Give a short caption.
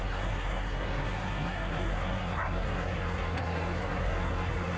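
An engine running steadily at idle, a deep even hum, with a few brief high chirps over it.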